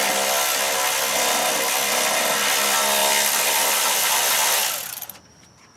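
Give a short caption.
A hand ratchet wrench clicking in quick strokes.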